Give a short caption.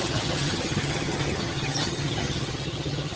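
Motorcycle engine idling steadily, with even low pulsing, amid street noise.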